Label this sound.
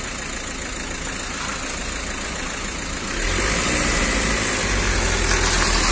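car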